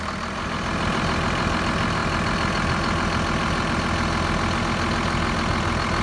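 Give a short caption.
Cummins 5.9-litre inline-six turbo diesel idling steadily.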